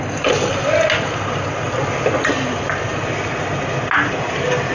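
Marinated chicken being tipped from a glass bowl into a nonstick pan, with about five sharp clicks and knocks of the bowl against the pan spread over a low steady hiss.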